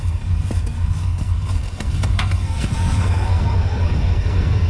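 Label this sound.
truck engine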